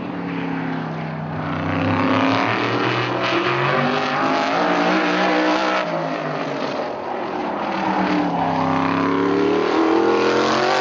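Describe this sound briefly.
Sprint car's Corvette LS3-based V8 running hard laps.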